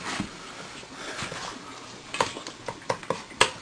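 A utensil stirring scrambled egg in a frying pan, knocking and scraping against the pan: a run of sharp clicks, about three a second, in the second half, over a steady hiss.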